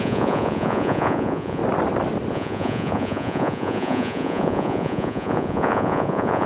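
Passenger coaches of an express train rolling past close by: a continuous rumble of wheels on the track with repeated clacks as the bogies run over the rail joints.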